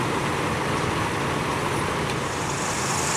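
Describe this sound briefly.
A steady engine running without change, with a steady high-pitched buzz over it.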